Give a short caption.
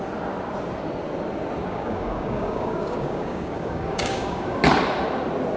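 A Japanese longbow (yumi) shot.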